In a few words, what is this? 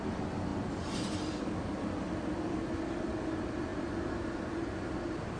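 kitchen ventilation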